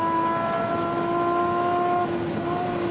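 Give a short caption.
Nissan Fairlady Z's V6 engine heard from inside the cabin under hard acceleration on track.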